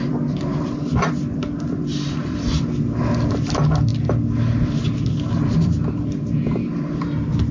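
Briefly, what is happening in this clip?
Soft rustling and scattered light clicks of paracord being handled and tucked through the weave of a woven paracord dog collar, over a steady low hum.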